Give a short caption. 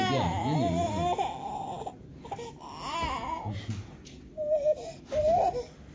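A crawling baby crying.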